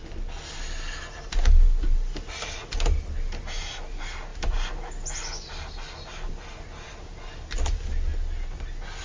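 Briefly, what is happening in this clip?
Plastic stylus scratching in short strokes across a Huion graphics tablet, with scattered light clicks and a few dull thumps.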